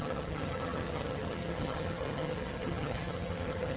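Inside the cab of the ChS200 electric locomotive: the steady rumble of the train running, with a steady mid-pitched hum over it.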